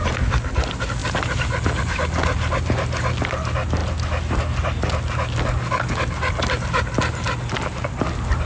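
A dog panting steadily with its mouth open while walking on a leash, with light footsteps on pavement.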